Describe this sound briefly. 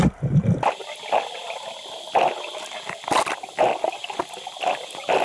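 Underwater sound of a scuba diver's breathing, with exhaust bubbles gurgling in spurts. Scattered clicks and knocks run through it, and the sound shifts abruptly several times.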